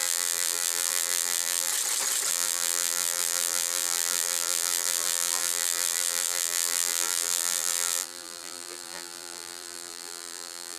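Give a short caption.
1939 Lorenz T36Lo teleprinter running: a fast, dense mechanical clatter of its printing mechanism.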